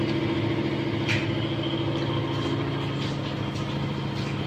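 Power generator (genset) running steadily as backup power during a power cut, a constant low engine hum. A few light clinks of a metal spatula against the wok come over it.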